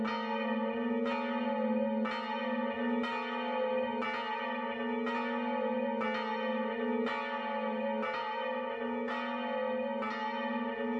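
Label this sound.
church bell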